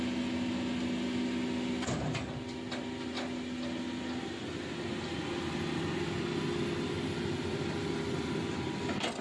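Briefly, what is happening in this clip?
Hydraulic excavator's diesel engine running steadily while its arm and bucket work against the back of a loaded truck, the engine note shifting a couple of times with the load.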